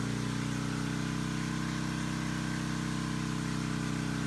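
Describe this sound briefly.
Motorcycle engine running at steady revs under load on a chassis dynamometer while its Power Commander fuel map is auto-tuned.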